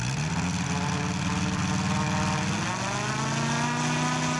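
Engine of a giant-scale radio-controlled model warplane on the ground, revved up from idle right at the start and held at high revs. It dips briefly, climbs to full revs, then drops back to idle near the end, as in a pre-flight run-up.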